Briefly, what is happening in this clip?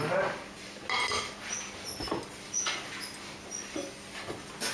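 Miele Navitronic front-loading washing machine tumbling a load of work clothes in its drum, with irregular clinks and knocks.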